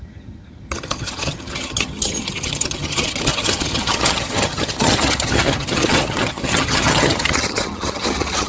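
Grey plastic courier mailer bag crinkling and rustling as hands pull it open, with many small crackles; it starts about half a second in and eases off near the end.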